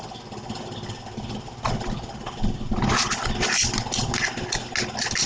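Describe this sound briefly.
Clear plastic blister packaging crackling and snapping as a die-cast toy car is worked free of it.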